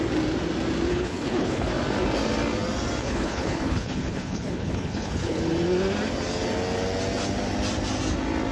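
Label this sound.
ATV engine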